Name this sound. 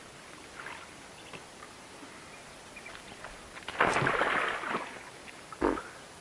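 water splashing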